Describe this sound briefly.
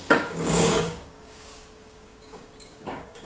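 Domyos home multi-gym being worked: the lat pulldown bar is pulled down on its cable.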